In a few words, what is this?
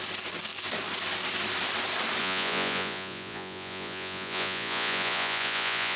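plastic wrap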